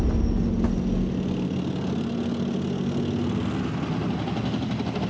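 Leopard 2 main battle tank driving, its V12 diesel engine running with a steady low hum.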